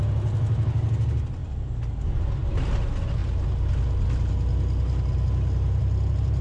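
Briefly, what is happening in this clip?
Inside a semi-truck cab at highway speed.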